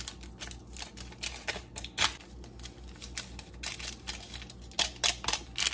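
Instant-noodle seasoning packets being shaken and tapped out over a pot: irregular small clicks and crinkles of the packets, over a faint steady low hum.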